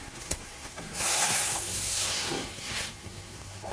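Nylon paracord being pulled through a plastic buckle, a rushing, zipper-like rub that starts about a second in and lasts about two seconds.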